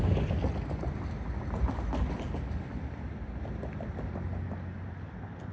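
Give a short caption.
Link light rail test train running on the line.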